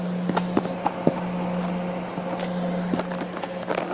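Scattered light clicks and knocks of a sheet-metal gusset and a dimple die being handled and set in place on a press, coming faster near the end, over a steady low hum.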